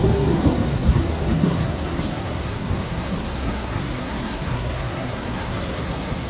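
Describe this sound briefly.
Heavy rain pouring onto a wet asphalt parking lot, a steady hiss of downpour.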